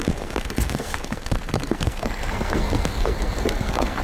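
Irregular patter and light knocks of water on and around a small fishing boat, a few to several a second, over a low steady background.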